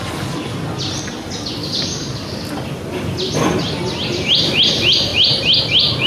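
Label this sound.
bird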